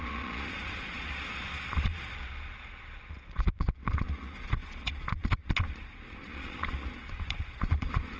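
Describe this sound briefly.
BMW F800 GS parallel-twin engine running while the bike rides over a rough dirt track, with frequent short knocks and rattles from the bumps.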